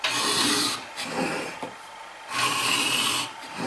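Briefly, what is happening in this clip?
Steel plane iron from a wooden coffin smoother being honed on a sharpening stone, polishing the back bevel.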